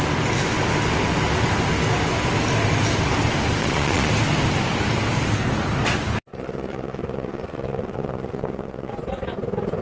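Steady outdoor hiss, then a sudden cut about six and a half seconds in to the quieter, steady hum of a small hatchback's engine and tyres heard from inside the cabin while driving.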